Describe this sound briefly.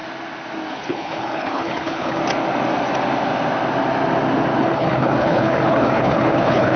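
Excavator's diesel engine running under load with its hydraulics working as the bucket digs into clay soil, the hum swelling and dipping with the work.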